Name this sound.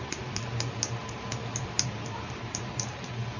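plastic comb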